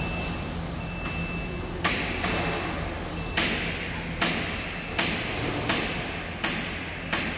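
Double-mast aluminium aerial work platform lowering. Its drive hums steadily with a short beep about once a second, then from about one and a half seconds in sharp metallic clacks come at an even pace, roughly one every three-quarters of a second.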